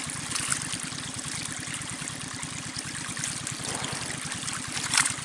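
Water running and churning through a narrow muddy channel, with a steady low hum underneath and one short louder sound about five seconds in.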